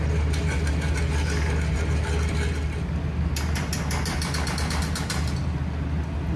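Wire whisk beating a thickening white sauce in a large aluminium pot, its wires clicking rapidly against the metal in quick runs, densest about three and a half seconds in. A steady low hum runs underneath.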